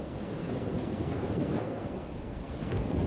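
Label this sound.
surf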